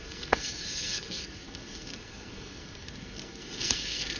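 Paper instruction booklet handled and a page turned, rustling near the end, with a sharp tap about half a second in.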